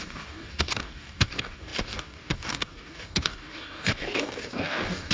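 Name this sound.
knocks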